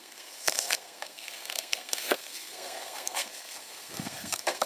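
Close handling noise: irregular rustles and sharp clicks as a leather knife sheath is handled in front of a hand-held camera.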